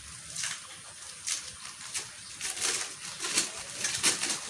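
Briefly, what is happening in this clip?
Irregular rustles and sharp clicks of packaging and plastic parts being handled as the metal detector's shaft is unwrapped, louder at a few moments.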